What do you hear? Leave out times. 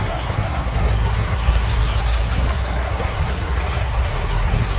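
Steady outdoor ambience.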